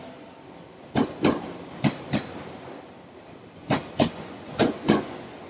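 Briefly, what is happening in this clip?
JR 383 series electric train rolling slowly past, its wheels clicking over a rail joint.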